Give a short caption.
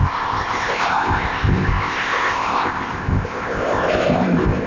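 Wind buffeting the microphone of a moving bike, with street traffic.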